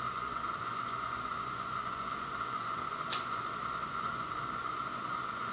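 A hard sourdough pretzel piece snapping once with a short, sharp crack about three seconds in, over a steady background hiss.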